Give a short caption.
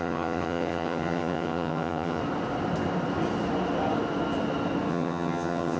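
Interior of an R160 New York City subway car running between stations: steady rumble of wheels on rail and car body noise, with a faint steady whine over it.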